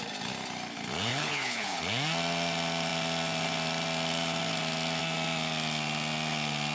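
Two-stroke chainsaw cutting into a small tree stem at full throttle. About a second in, the engine pitch swings up and down twice, then it holds a steady high whine, dipping slightly near the end.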